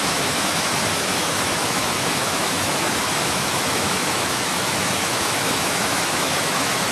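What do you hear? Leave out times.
A small waterfall and cascading creek pouring over rock ledges: a steady rushing hiss of falling water.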